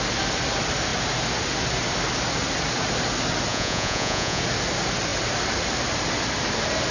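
Steady rush of running water from a fountain or water feature, an even hiss with no breaks.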